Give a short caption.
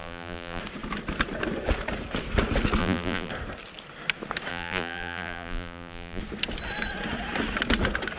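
Electric mountain bike's motor running in walk-assist mode as the bike is pushed, over irregular crunching and clicking from the rough ground.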